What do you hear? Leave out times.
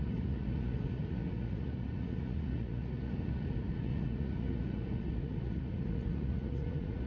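Steady cabin noise inside a Boeing 737-800 airliner on its descent: a low, even rush of turbofan engine and airflow with a steady engine hum held through it.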